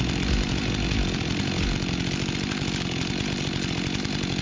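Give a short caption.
Two-stroke Stihl MS 400 C-M chainsaw running.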